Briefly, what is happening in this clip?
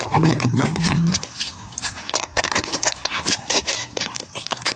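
Irregular metallic clicks and scrapes of a quarter-inch drive ratchet and 10 mm socket being fitted onto the steel bolts of the intake rocker arm solenoid valve.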